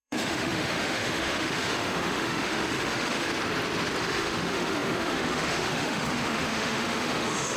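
Firewood logs burning on their own, without pellets, in a secondary-combustion fire pit: a steady rushing noise of the flames with a few faint crackles. It cuts in abruptly just after the start.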